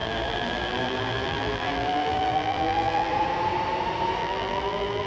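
Electric Namo Bharat rapid-rail train running, its traction motors giving a whine of several tones that rises slowly in pitch as the train picks up speed, over a steady rumble.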